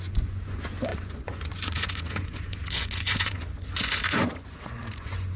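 Hands rummaging in a tackle backpack: plastic lure bags crinkling and fabric rustling in irregular bursts, the loudest about four seconds in, over a steady low hum.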